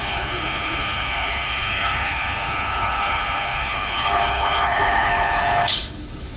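Electric hair clippers buzzing steadily as they cut short hair, then switched off with a sharp click about five and a half seconds in.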